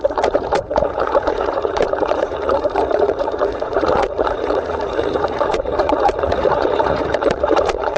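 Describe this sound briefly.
Bicycle riding over a bumpy dirt trail: tyre rumble with the rattle and sharp knocks of the handlebar-mounted camera jolting over bumps.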